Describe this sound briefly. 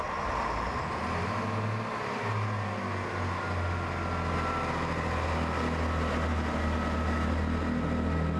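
First Great Western Class 165 diesel multiple unit idling with a steady low hum and a high whine.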